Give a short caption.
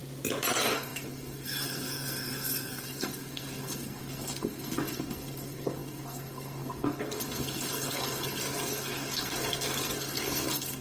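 Kitchen utensils and dishes clinking and knocking.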